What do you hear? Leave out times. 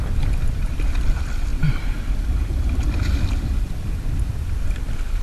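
Water splashing in irregular bursts as a hooked fish thrashes beside a kayak, over a steady low rumble of wind and water.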